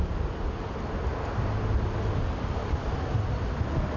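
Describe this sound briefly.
Steady road traffic noise from cars passing and idling, with short high beeps now and then.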